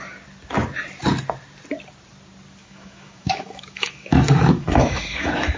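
Thick white homemade slime being stirred with a wooden stick in a bowl and squeezed by hand: irregular wet squishes and sticky pops, the loudest cluster a little past the middle.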